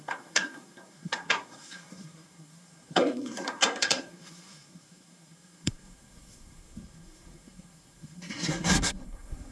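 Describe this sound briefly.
Steel combination wrench clinking against the bolt heads and sheet-steel inspection panel of a wood chipper as the bolts are spun off, in irregular metallic clicks and clatters.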